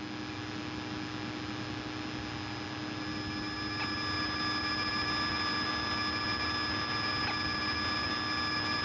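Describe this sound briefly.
Piper Cherokee's piston engine and propeller droning steadily, heard from inside the cockpit.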